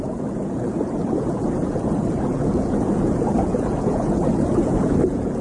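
Muffled underwater ambience: a low, steady wash of water noise with no distinct events.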